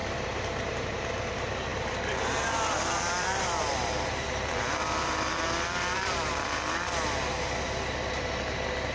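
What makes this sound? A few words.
chainsaw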